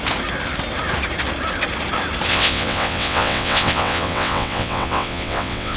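Light, scattered crunching footfalls in snow from a yellow Labrador retriever running in to heel and sitting down.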